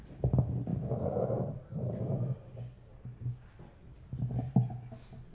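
Microphone handling noise as a stage microphone is adjusted on its stand: low rumbling and rubbing, with a sharp thump about half a second in and another near the end.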